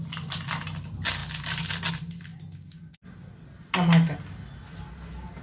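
Crinkling and rustling of a foil seasoning sachet as it is shaken and tapped over a steel mixer jar. Near the end come a few light metallic clinks as cut tomatoes are tipped in from a steel bowl.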